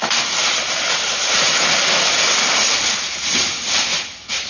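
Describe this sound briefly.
Clear plastic stretch wrap being peeled off and crumpled.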